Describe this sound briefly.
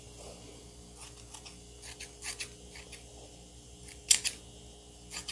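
Scissors snipping through embroidered net fabric in short, irregular cuts, faint.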